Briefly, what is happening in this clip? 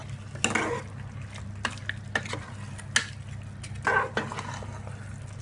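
Metal spoon stirring a thick, wet chicken, tomato and yogurt masala in a pressure cooker pot: a few wet scraping stirs and sharp clicks of the spoon against the pot, over a steady low hum.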